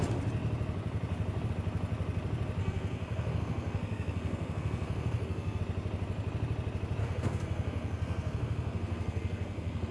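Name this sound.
scooter engine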